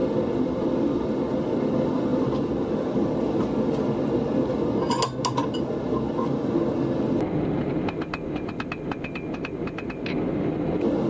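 A steady low workshop drone, with a few sharp metallic clinks about halfway as the glowing screw billet is worked in the vise. About two-thirds of the way in, a quick run of light hammer taps on the hot bar on the anvil, about six a second for some three seconds.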